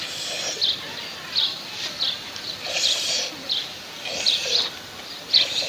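Hand milking a cow into a small steel bowl: short hissing squirts of milk striking the metal, repeating about every half second to second.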